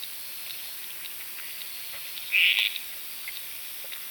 Utena aeroclub, Lithuania, in the pond
15 October, ~14:00